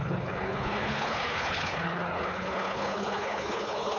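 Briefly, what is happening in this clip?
Two cars launching off a drag strip start line and accelerating hard down the track. The engines rev up through the gears, their pitch climbing, dropping at each shift and climbing again.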